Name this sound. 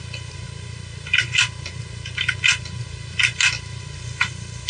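computer clicks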